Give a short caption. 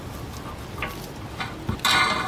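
Small hard parts being handled on a workbench.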